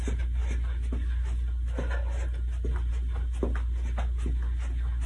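Light, even footfalls of sneakers on carpet from jogging in place with butt kicks, about three steps a second, over a steady low hum.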